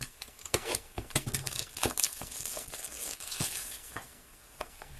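Plastic shrink-wrap crinkling and tearing as a sealed trading card box is unwrapped by hand, with a run of sharp crackles and rustles.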